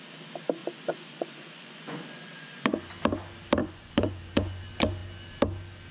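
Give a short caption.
A yellow-green mallet tapping a steel workpiece down in a milling-machine vise to seat it. A few light taps.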